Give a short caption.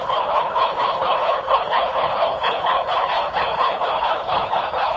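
HO-scale model train running on its track: a steady rolling rattle of wheels and small motor, pulsing in a fast, even stream of clicks.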